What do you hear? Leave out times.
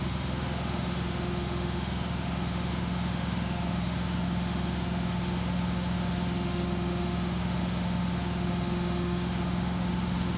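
Engine-driven stable vacuum unit running steadily, a constant engine note with a hiss of suction over it.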